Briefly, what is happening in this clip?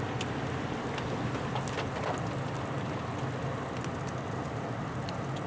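Steady engine and road noise heard inside a car's cabin as it rolls slowly along a rough park road, with scattered small ticks.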